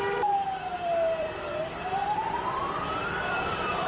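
A steady vehicle horn blast that cuts off under half a second in, followed by a siren wailing slowly: falling, rising to a high peak, then falling again.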